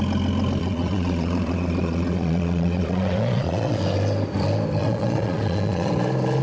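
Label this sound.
car engine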